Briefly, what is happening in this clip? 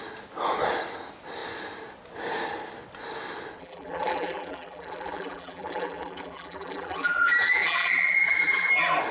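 Bull elk bugling.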